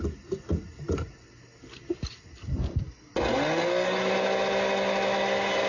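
A string of knocks and clatters as a small personal blender jar is loaded with apple chunks and kale and fitted to its base. About three seconds in, the Shinil personal blender's motor is switched on; it spins up quickly, runs at one steady pitch while blending, and cuts off suddenly.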